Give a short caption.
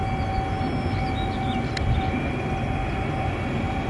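Steady distant whine of idling jet aircraft engines across the airfield.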